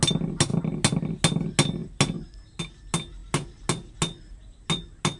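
Steel hammer striking a bearing outer race (collar) directly to drive it into the cast front wheel hub of a Mahindra Novo 655 DI 4WD tractor. The blows are steady, ringing and metallic, about three a second, and heavier in the first half.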